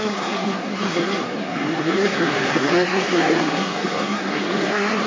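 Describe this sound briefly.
Several 85 cc two-stroke motocross bikes racing, their engines revving up and down over one another.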